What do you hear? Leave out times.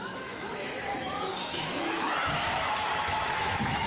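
A basketball bouncing on a hardwood gym floor during play, over voices from the crowd and benches in a large hall.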